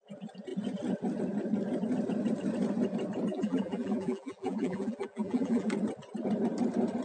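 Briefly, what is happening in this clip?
An engine running steadily.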